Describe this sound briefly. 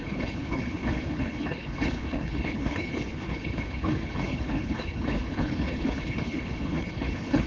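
Deutsche Bahn Intercity coaches rolling past on a through track, with a continuous rumble and a rapid run of clicks from the wheels over the rail joints.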